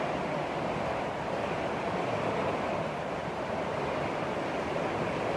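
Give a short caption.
Heavy downpour: a dense, steady hiss of rain falling.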